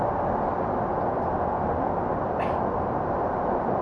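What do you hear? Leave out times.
Running noise inside a Tokyu 5050-series electric train car (set 5177F) between stations: a steady rumble of wheels on rail.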